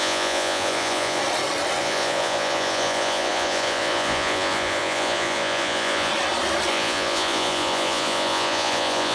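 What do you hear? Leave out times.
Garden-scale model steam tank locomotive running along the track with its coaches: a steady whir of the electric motor and gears, with the wheels running on the rails.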